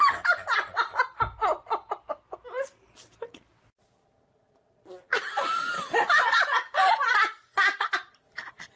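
A young woman laughing hard in quick repeated bursts that trail off over a few seconds. A second fit of laughter starts after a short pause.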